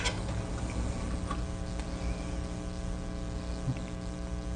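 Steady electrical mains hum, a buzz made of many evenly spaced tones, with a couple of faint light clicks partway through.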